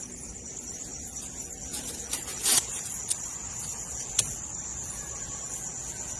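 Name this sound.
tent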